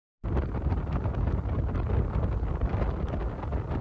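Wind buffeting the microphone of a camera on a moving motorcycle, a loud rush with heavy low rumble and frequent short thumps, starting abruptly about half a second in.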